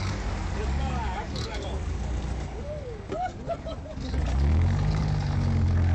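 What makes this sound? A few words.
car engine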